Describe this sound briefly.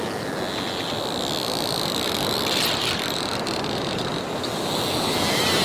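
Dolphins whistling and chirping underwater over a steady wash of water noise, with a few sharp clicks.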